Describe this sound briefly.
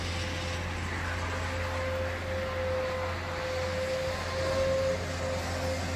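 Steady low machine hum with a faint held whine over it.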